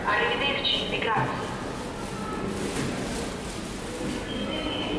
Varese, Norditalien, Ausfahrt Tiefgarage
Varese, Einkaufzentrum, Ausfahrt à la Italia, Varese, ein Eldorado für Schokolade und ein Spaziergang in den Arkaden